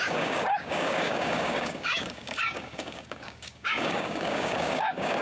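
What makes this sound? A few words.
puppy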